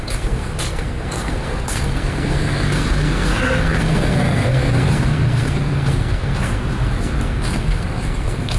Taipei, Taiwan - in the market
31 October, 19:26